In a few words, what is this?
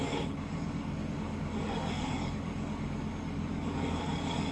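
snoring person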